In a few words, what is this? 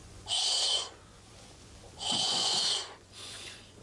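breath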